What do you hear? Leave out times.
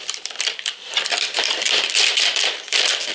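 Clear plastic blister tray crackling and clicking as hands pry accessories out of it.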